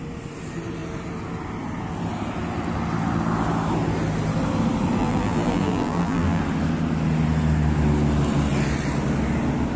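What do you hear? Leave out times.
Road traffic passing close by on a main road: trucks, motorcycles and cars going by one after another, their engine notes rising and falling as each one passes.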